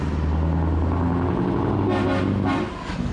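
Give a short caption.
Scania truck's diesel engine pulling away with a loaded low-loader.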